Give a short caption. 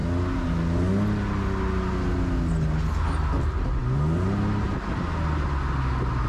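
Car engine revving hard again and again.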